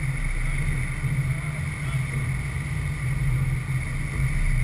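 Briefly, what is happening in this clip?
Wind buffeting the microphone of a camera in open stadium stands: an uneven low rumble that swells and eases in gusts, over a faint steady hiss.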